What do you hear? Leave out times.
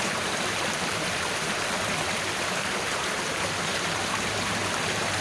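Water of a small ditch rushing and rippling steadily over its shallow bed.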